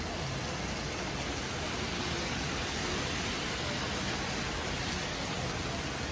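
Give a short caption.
Heavy tropical rain pouring steadily onto a wet road and pavement, a dense, unbroken hiss.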